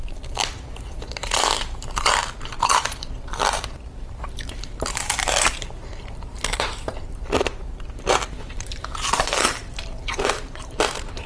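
Crispy skin of deep-fried pork belly (lechon kawali) crunching as it is bitten and chewed, close to the mouth: a run of sharp, irregular crunches.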